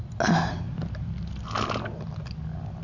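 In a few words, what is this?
burp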